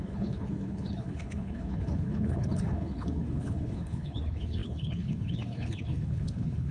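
Pet rabbit chewing a strawberry, with small quick wet clicks of its nibbling over a low steady rumble. A few faint high chirps come in about four to six seconds in.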